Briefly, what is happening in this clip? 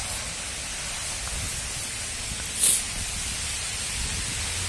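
Wind buffeting a handheld phone's microphone outdoors, a low rumbling noise with no voices.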